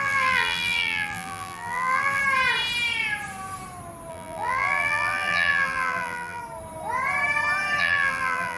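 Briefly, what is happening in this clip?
Cat yowling in an aggressive standoff.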